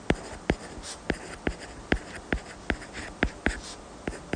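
Stylus tip tapping and scraping on a tablet's glass screen while writing by hand: a run of faint, sharp ticks, about three or four a second.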